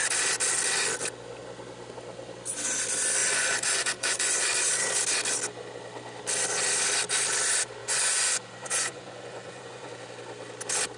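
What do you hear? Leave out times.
Bench grinder running with a steady hum while short steel pipe spacers are pressed against the wheel again and again, each pass a loud grinding rasp that starts and stops. The sharp cut edges of the pipe are being ground off.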